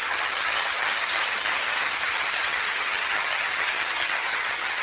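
Studio audience applauding steadily after a joke.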